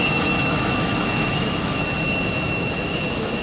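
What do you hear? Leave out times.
Jet engines of a twin-engine airliner during the landing roll: a continuous rushing noise with a steady high whine, slowly fading as the aircraft moves away.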